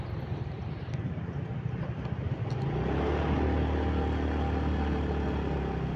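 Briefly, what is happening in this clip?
Motorcycle engine running at a steady cruise with wind and road noise while riding.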